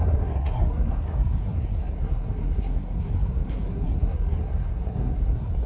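Steady low rumble of a car's tyre and road noise, heard inside the cabin while driving on a packed gravel road, with a few faint ticks.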